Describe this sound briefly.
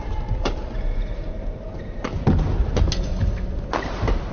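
Badminton rally: rackets striking the shuttlecock in quick sharp cracks at an uneven pace, roughly a dozen hits, with brief squeaks of court shoes on the mat between them.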